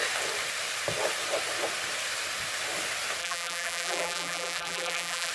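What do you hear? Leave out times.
Beaten egg sizzling faintly as it scrambles in a nonstick wok of fried rice: a steady hiss, with a few soft knocks of a wooden spatula against the pan as it is stirred.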